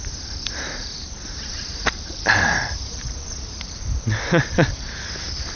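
A large flock of Bohemian waxwings calling together, a steady chorus of high, thin trills, with two short louder sounds about four and a half seconds in.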